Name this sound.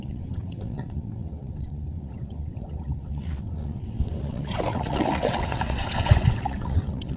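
paddle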